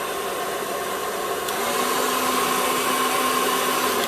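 Remington hair dryer running: a steady rush of air over its fan motor's hum. A faint click comes a little before halfway, after which it runs slightly louder.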